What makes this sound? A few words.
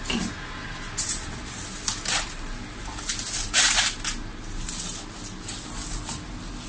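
plastic wrap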